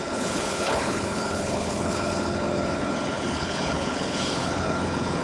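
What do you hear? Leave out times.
TGV Lyria high-speed train standing at the platform, its power equipment and cooling fans giving a steady drone with a constant high tone.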